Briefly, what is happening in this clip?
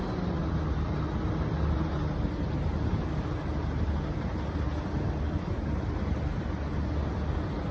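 Semi-truck driving on the highway: a steady low engine drone under constant tyre and road noise.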